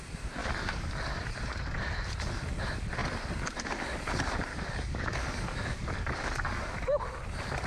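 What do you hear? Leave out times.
Wind buffeting the microphone over the steady rumble of mountain-bike tyres rolling fast on a dry dirt trail, with frequent small knocks and rattles from the bike going over bumps.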